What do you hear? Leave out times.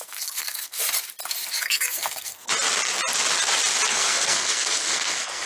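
Utility knife slicing the packing tape on a cardboard box and the flaps being pulled open: a run of crinkling, scraping clicks.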